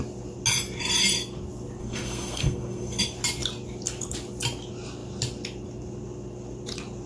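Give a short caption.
Metal spoon and fork clinking and scraping against ceramic plates in short, scattered clicks.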